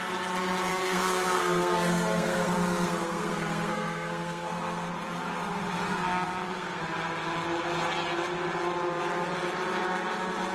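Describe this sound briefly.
A pack of small import race cars running laps on a paved oval track, several engines at high revs overlapping.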